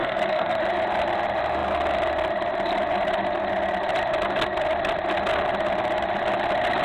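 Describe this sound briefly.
Cagiva Elefant motorcycle engine running at a steady pace while riding, heard from a camera mounted on the bike, with a steady drone under an even rush of wind and road noise.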